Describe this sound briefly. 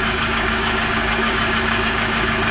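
Iveco Daily van's diesel engine idling steadily with a newly fitted turbocharger.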